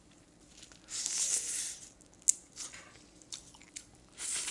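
Close-miked eating of seasoned steamed blue crab: two half-second bursts of biting and sucking at the crab, about a second in and near the end, with a sharp snap between them.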